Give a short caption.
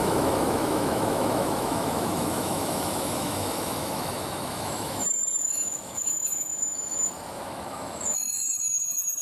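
Class 156 Super Sprinter diesel multiple unit approaching and running past, its engine and wheel noise growing steadily louder.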